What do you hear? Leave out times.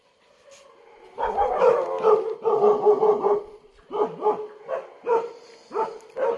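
A dog barking repeatedly.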